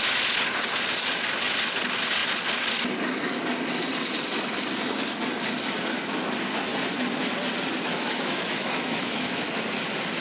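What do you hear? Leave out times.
Steam-hauled train running, a steady loud rushing noise of the locomotive and cars on the track.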